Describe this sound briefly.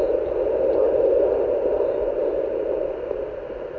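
Pocket fetal Doppler's loudspeaker giving a steady whooshing hiss as its probe is moved over a pregnant belly, searching for the heartbeat.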